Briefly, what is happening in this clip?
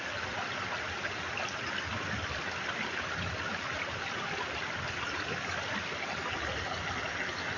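Shallow rocky creek flowing over stones: a steady, even rush of running water.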